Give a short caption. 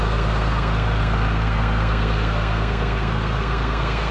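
A truck-mounted crane's diesel engine running steadily.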